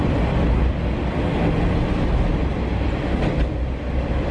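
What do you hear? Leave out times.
Cabin running noise of a JR Shikoku KiHa 40 diesel railcar: a steady low diesel engine drone mixed with the rumble and clatter of the wheels on the rails.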